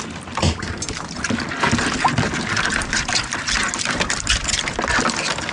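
Water sloshing and trickling on a small wooden outrigger fishing boat, with scattered knocks and clicks from handling gear and crabs in a water-filled cooler; one sharper knock about half a second in.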